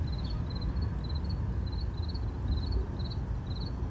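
Crickets chirping: short pulsed chirps, about two to three a second, over a low steady background rumble.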